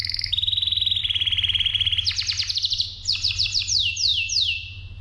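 Canary singing: a fast, even trill of high notes, then a run of quick notes that each fall in pitch, the run slowing toward the end. A steady low hum sits underneath throughout.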